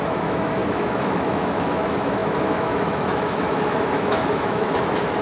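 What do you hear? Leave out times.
Steady mechanical rumble and hum of underground station machinery.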